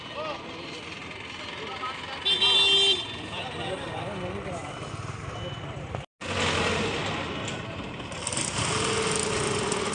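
Forklift engine running while it lifts a wooden vendor's cart onto a truck, amid street traffic. A short, loud vehicle horn honk sounds about two seconds in.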